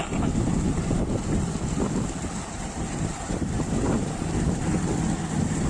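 Wind buffeting the phone's microphone: a steady, loud low rumble with irregular gusty flutter.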